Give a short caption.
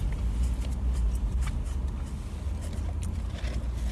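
Steady low rumble in a parked car's cabin, with scattered small clicks and rustles from fried chicken and its wrapping being handled and eaten by hand.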